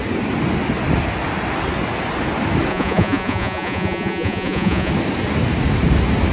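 Wind gusting over the microphone on top of the steady rush of churning, whitecapped river water in a large waterfall's basin.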